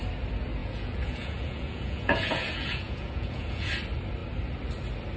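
Metal kitchenware handled on a counter and stove: a sharp click at the start, a louder clatter about two seconds in and a shorter scrape about a second and a half later. A steady low hum runs underneath.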